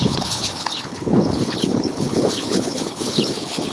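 Irregular rustling and light knocking of shopping items being handled and packed away, with wind buffeting the phone's microphone.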